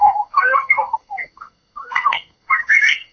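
A thin voice coming through a video call, broken into short choppy fragments with gaps between them, as the call connection breaks up.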